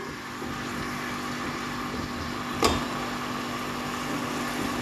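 Chopped onions frying in oil in a steel pot, a steady sizzle at the early stage before they brown. A single sharp clink of the steel spoon against the pot a little past halfway.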